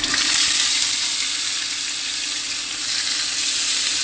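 Thick strips of beef chuck eye steak sizzling in hot peanut oil in a non-stick frying pan: a steady hiss that starts sharply as the meat goes into the pan.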